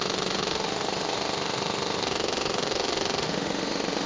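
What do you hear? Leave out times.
Engine of a motorized outrigger fishing boat (bangka) running steadily under way, with a thudding, knocking beat. Its note changes in small steps several times.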